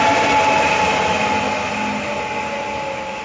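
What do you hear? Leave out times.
Koleje Małopolskie EN76 (PESA Elf) electric multiple unit passing close by.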